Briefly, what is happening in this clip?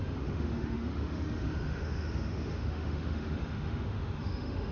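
Outdoor city traffic noise.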